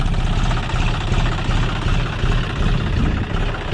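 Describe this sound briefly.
John Deere tractor's three-cylinder diesel engine idling steadily.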